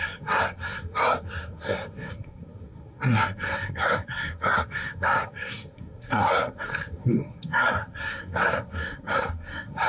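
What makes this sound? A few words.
breathing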